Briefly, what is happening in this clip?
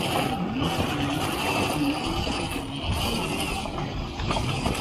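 Electric dirt bike riding off-road: the motor's whine rises and falls with the throttle over a steady rushing noise.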